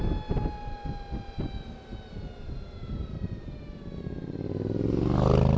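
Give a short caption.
Wind buffeting the microphone over the high whine of an Energica Experia's electric motor, which falls slowly in pitch as the bike slows.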